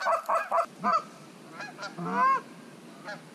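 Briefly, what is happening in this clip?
Canada geese honking, many short honks overlapping.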